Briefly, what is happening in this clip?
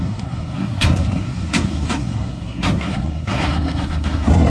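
Wind rumbling across the microphone.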